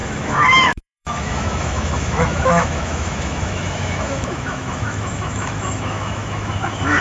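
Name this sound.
poultry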